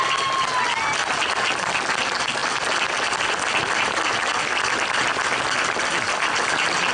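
Large audience applauding: many people clapping steadily together.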